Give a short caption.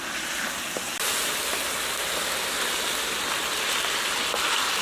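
Spice paste and chunks of eel sizzling as they fry in a black wok, with a wooden spatula stirring and scraping through them and a few sharp clacks of the spatula against the pan.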